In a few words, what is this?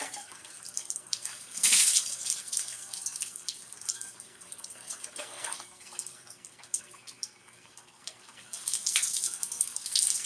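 water splashing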